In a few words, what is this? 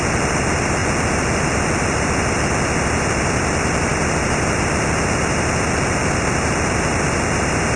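noise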